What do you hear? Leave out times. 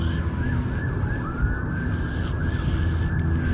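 A distant emergency-vehicle siren, switching between a rapid up-and-down yelp and slow falling wails.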